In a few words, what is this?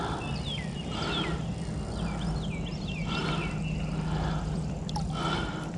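water splashing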